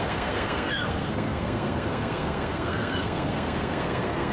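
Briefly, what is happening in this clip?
Beach ambience: ocean surf washing in steadily.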